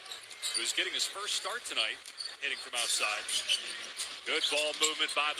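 A basketball being dribbled on a hardwood arena court, its sharp bounces heard under ongoing talk.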